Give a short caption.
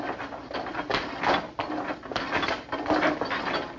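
Gym noise of boys exercising on gymnastic rings and the floor.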